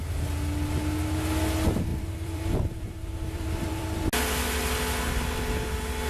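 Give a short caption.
State Railway of Thailand CSR SDA3 diesel-electric locomotive, its engine running steadily with a low rumble and a steady whine.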